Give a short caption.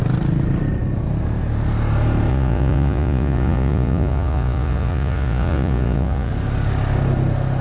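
ATV engine running steadily while riding slowly over a dirt trail.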